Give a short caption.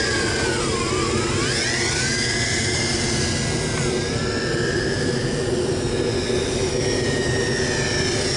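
Tarantula X6 quadcopter's electric motors and propellers whining as it flies, the pitch gliding up and down with throttle changes and growing louder as it comes closer.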